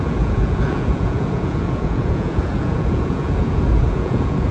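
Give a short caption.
Steady low rumble and hiss inside a 2022 Kawasaki R211A subway car, with a faint steady hum.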